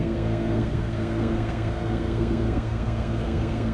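Small fishing boat's motor running steadily at speed, with water rushing along the hull.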